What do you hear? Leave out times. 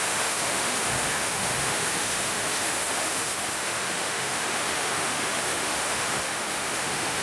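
Heavy, wind-driven rain pouring down steadily, a dense even hiss.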